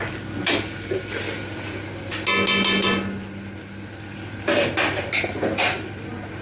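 Metal clanks against a metal wok while chicken is stirred in it: a knock just under a second in, a quick run of about five ringing strikes at two and a half to three seconds, and a few more clanks near the end.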